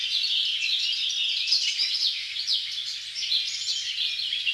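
A dense chorus of many small birds chirping and twittering without a break, a morning birdsong ambience.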